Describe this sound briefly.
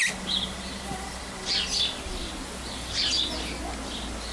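Small birds chirping in short, high calls again and again.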